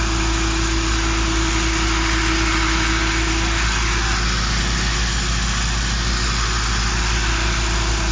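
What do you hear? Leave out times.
Heavy construction machinery running steadily: a continuous engine drone with a steady hum, with no pauses or changes in load.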